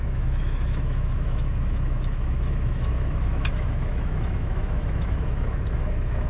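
Cummins ISX diesel engine of a Kenworth W900L running steadily at low revs, heard from inside the cab, with one sharp click about three seconds in.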